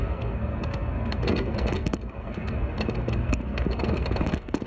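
A city bus driving along, heard from inside near the front: a steady low rumble of engine and road, with many sharp clicks and rattles over it.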